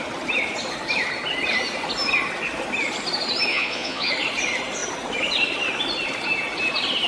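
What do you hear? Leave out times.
A busy chorus of small birds chirping, with many short, quick notes overlapping throughout, over a faint steady hiss.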